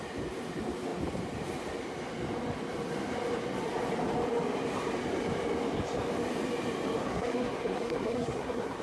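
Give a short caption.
Eidan (Tokyo Metro) 8000 series subway train accelerating out of an underground station, its traction motors giving a steady hum over the rumble and clatter of wheels on rail joints as it runs off into the tunnel.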